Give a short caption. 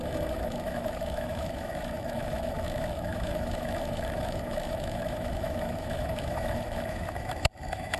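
Steady wind and road noise on the microphone of a camera riding on a moving bicycle.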